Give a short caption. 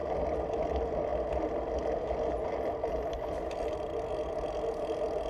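Steady wind noise and road rumble picked up by a handlebar-mounted camera on a moving road bike.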